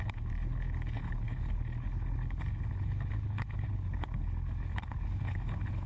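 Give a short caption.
ATV engine running while riding, heard close from on board the quad.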